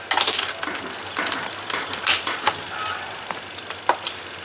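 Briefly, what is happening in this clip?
Small screwdriver and screws clicking and tapping on a laptop's plastic bottom cover as its screws are fastened. The clicks come in scattered bunches.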